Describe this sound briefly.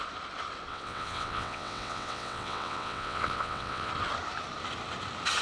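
Strong gusting wind and rain from a passing whirlwind squall, buffeting the microphone.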